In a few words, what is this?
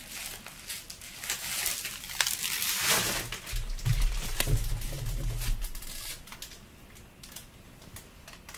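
card pack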